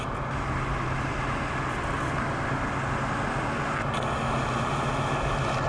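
1967 Chevrolet Chevelle SS's 402 big-block V8 running through headers and dual exhaust as the car drives past, a faint, steady low engine note that grows a little louder as it approaches.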